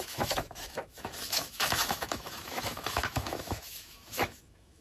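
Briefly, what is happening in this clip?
Paper scraps rustling and crinkling as a stack of ephemera is leafed through by hand, in short irregular rustles.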